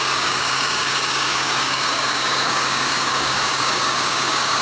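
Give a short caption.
Tong Yang sawmill bandsaw running steadily, its loud continuous machine noise carrying a constant low motor hum and a steady high whine.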